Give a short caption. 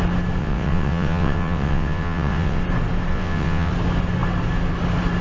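A car's engine and road noise heard from inside the cabin while driving.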